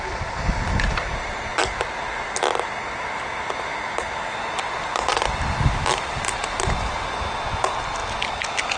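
Electric heat gun blowing steadily with a faint whine, heating the old decals on a plastic dirt-bike number plate. Over it come scattered sharp clicks and crackles as the softened stickers are picked and peeled off the plate, in two busy spells with quieter gaps between.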